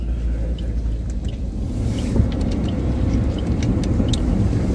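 Steady low rumble of a car, heard from inside the cabin, with a few faint light clicks over it.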